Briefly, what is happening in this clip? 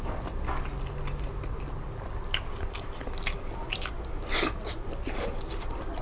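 A man chewing mouthfuls of rice and fish with sambal, close to the microphone, with many short sharp mouth clicks scattered throughout, over a steady low hum.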